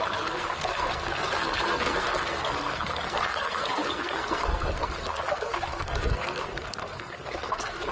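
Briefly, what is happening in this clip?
River current rushing and gurgling steadily around a wading angler's legs, with a few short low thumps on the microphone.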